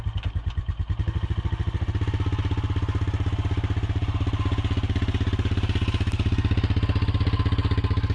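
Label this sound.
ATV engine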